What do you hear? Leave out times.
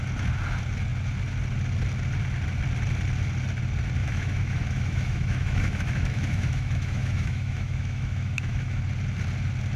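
Cruiser motorcycle engine running steadily at a constant cruising speed, heard from the rider's seat, with wind and road rush over it.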